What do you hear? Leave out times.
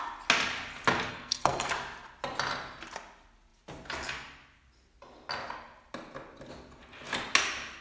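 Hands handling cardboard packaging and plastic parts: boxes and inserts rustling and scraping, and a power adapter and its plug attachments set down with light knocks and clicks.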